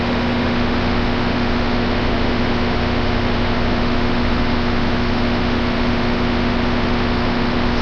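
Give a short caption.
Steady electrical hum over an even hiss: room tone with no other sound.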